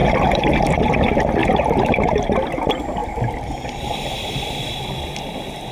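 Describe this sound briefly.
Scuba diver breathing through a regulator underwater.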